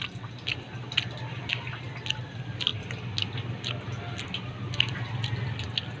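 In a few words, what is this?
mouth eating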